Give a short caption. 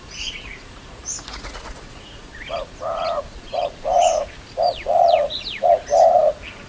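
Birds calling at a feeding table.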